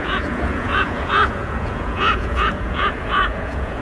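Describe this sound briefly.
Crow-like cawing.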